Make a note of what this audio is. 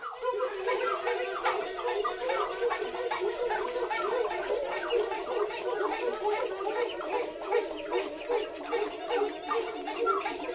Sound effects > Human sounds and actions
Alien applause Bus
freesound20, cheering, mixed, processed, cheer, FR-AV2, Tascam, XY, experimental, indoor, applaud, Rode, applause, NT5, alien, crowd, solo-crowd